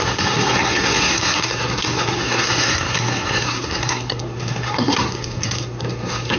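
Soft rustling and crinkling as grated Parmesan cheese is shaken out of a plastic bag and a measuring cup into a food-processor bowl of basil, with a few light taps about four and a half seconds in.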